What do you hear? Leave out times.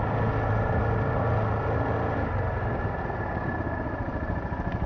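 Yamaha Kodiak 450 ATV's single-cylinder engine running steadily while riding, with a steady higher whine above the engine drone.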